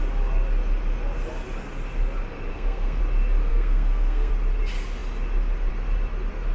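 Hong Kong double-deck tram running, heard from on board: a steady low rumble with rattle and road noise, and two short hisses about one and a half and four and a half seconds in.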